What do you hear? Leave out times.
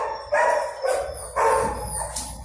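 A dog barking repeatedly, about ten loud barks in short bursts.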